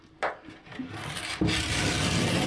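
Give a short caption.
Cardboard mailer envelope being handled with a few light knocks.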